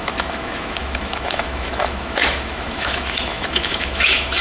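A small cardboard box being handled and opened by hand: a string of light clicks and scrapes, with a sharp snap about two and a half seconds in and a quick cluster of rustles near the end, over a steady low hum.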